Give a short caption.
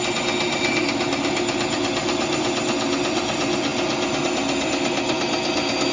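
A Rikon 10-305 10-inch bandsaw running steadily and cutting wood fed along its fence, with a repeated click from the blade weld striking the rear thrust bearing: the bearing needs adjusting.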